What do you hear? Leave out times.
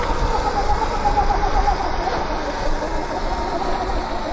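Electric dirt bike motors whining while riding.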